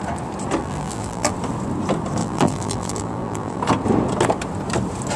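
Scattered sharp clicks and knocks of a car door being handled, with the rear door's latch clicking and the door opening about three and a half to four and a half seconds in. The loudest single click comes nearly two and a half seconds in.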